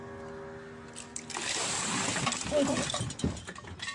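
A steady hum, then about two seconds of ice water dumped from a cooking pot, splashing down with clinks of ice, and a short cry of "oh" during the splash.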